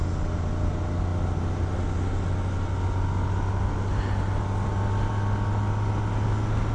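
Motorcycle engine running steadily at cruising speed, a constant low drone, with wind and road noise on the moving bike.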